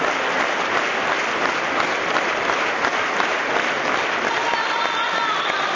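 A large crowd clapping steadily: dense, continuous applause.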